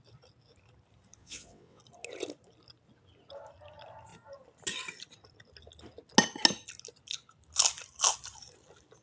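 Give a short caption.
Close-up mouth sounds of someone chewing a crisp cracker (kerupuk): irregular crunches with short pauses.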